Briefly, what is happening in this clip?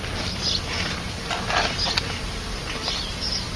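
Box turtles shifting on dry, sandy soil: faint irregular scratching and rustling with scattered light clicks of claws and shell on dirt.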